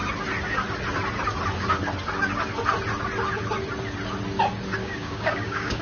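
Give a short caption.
A flock of broiler chickens clucking and cheeping continuously, with a faint steady hum from the spinning belt-driven side fan beneath.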